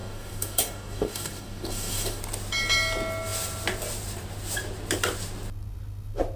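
Knocks and clicks of a baby high chair's steel leg pipes and plastic seat being handled and pushed together during assembly, with a brief ringing tone about three seconds in.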